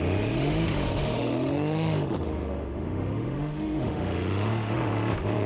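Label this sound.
car engine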